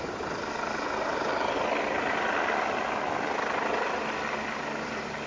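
Medical helicopter flying low overhead, its rotor and engine noise steady.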